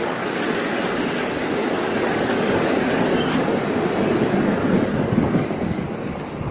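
Metro-North M7A electric multiple-unit commuter train rolling past at close range, its wheels rumbling and clacking over the rail joints. The sound eases as the last car goes by, with a couple of sharp knocks near the end.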